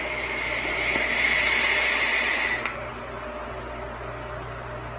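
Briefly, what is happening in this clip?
Two long draws on a box-mod e-cigarette, each an even airy hiss of air pulled through the atomizer as it fires.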